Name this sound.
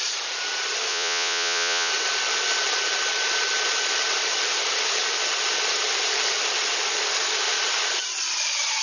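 table saw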